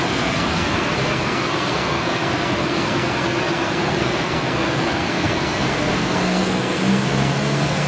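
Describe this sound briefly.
Jet aircraft engine noise during a takeoff.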